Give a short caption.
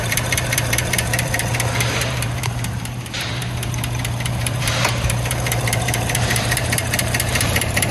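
5.3-litre V8 idling with a sharp, rapid, evenly spaced valve-train tick from the driver's side. The tick keeps time with the cylinder one rocker arm, which the mechanic suspects is a loose rocker bolt, failed rocker needle bearings or a flat spot on the camshaft.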